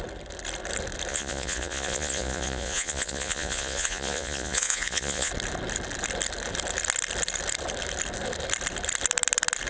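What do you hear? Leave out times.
A camera strapped to a road bike's seatpost rattling hard and continuously on a fast descent, with many quick clicks over a steady rush of wind and tyre noise on rough, cracked asphalt.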